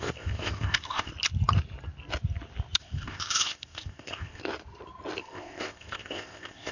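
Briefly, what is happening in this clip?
Close-up mukbang eating sounds: a man chewing and crunching fried fish and raw carrot with his mouth near the microphone, a dense irregular run of short crunches and bites.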